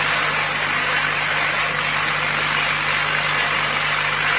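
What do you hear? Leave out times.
Rotary lid sorting bowl running steadily, its white plastic chubby gorilla bottle caps rattling and sliding against the stainless steel bowl and rim track over a constant machine hum.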